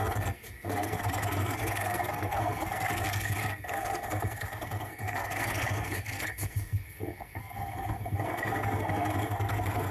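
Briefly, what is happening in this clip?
Hand sanding of a stabilized red cedar knife handle: back-and-forth rubbing strokes of abrasive on wood.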